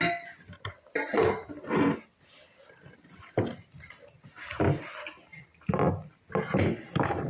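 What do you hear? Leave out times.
Close-up eating sounds: a person chewing meat and smacking her lips between bites, with short clicks and taps from fingers and food on a plate, coming irregularly with brief pauses.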